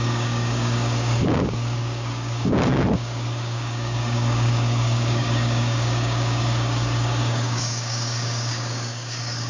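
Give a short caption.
Tormach PCNC 1100 CNC mill running steadily while a fine engraving bit cuts copper: a steady machine hum with a constant high hiss.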